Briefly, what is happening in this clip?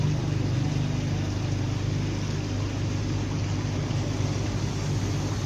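Steady rush of water flowing and splashing into koi holding tanks, with a steady low hum underneath.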